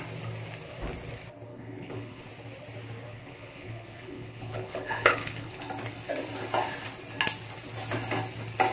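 Spoon stirring and scraping chicken pieces in a nonstick kadai while the meat sizzles, dry-roasting in its spice coating. The sharp scrapes and knocks against the pan come mostly in the second half, over a low steady hum.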